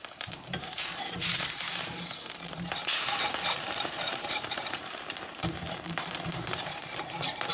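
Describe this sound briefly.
A wire whisk stirring thin flour-and-water gravy in a stainless steel skillet, with wet sloshing and the wires scraping and clinking against the pan in irregular strokes, over a steady sizzle from the heated pan.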